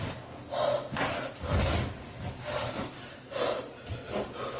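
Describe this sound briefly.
A person breathing hard in sharp exhales during a floor exercise, with thuds and scuffs of body and sneakers on a wooden floor.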